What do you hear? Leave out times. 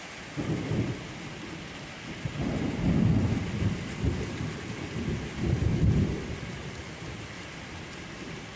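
Thunder rumbling over steady rain.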